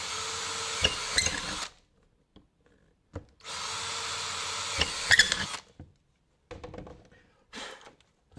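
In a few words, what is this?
drill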